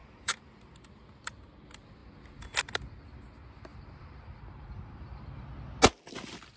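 8mm Mauser bolt-action rifle: a few sharp metallic clicks as the bolt is worked and a round chambered, then a single loud gunshot about five and a half seconds in, firing 1975 Romanian surplus steel-cased ammunition, with a brief ringing echo after it.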